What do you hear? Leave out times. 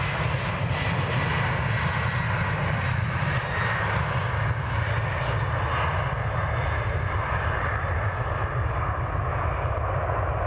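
Boeing 767-300ER jet engines at takeoff power, a loud, deep rumble as the airliner rolls down a wet runway and climbs away.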